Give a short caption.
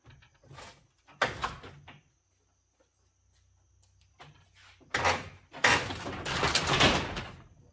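Scraping and clattering of building work in three bursts.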